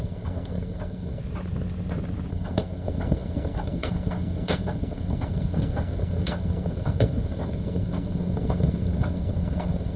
This recording features the sound of an open peat fire burning in a traditional croft house, at The Croft House Museum. Thanks to Laurie from the Shetland Museum and Archives for building the peat fire for me, and for explaining the importance of the open peat fire as a sound in historic Shetland domestic soundscapes. Recorded with Naiant X-X microphones suspended near the fire.